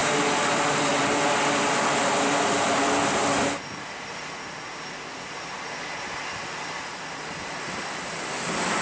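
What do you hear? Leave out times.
Carrier flight-deck aircraft noise in several cuts. First, a twin-turboprop aircraft runs its engines with steady propeller tones.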